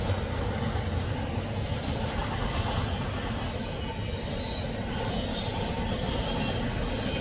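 Steady rumble of a freight train's intermodal well cars rolling past, their steel wheels running on the rails.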